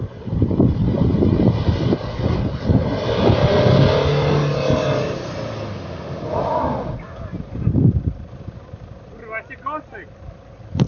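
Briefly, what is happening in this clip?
Four-wheel-drive engines revving and labouring as the vehicles crawl through deep mud and standing water, the engine note rising and falling with the throttle.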